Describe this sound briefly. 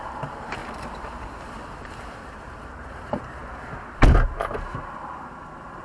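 Car door handled: a few sharp clicks and clunks as it is opened.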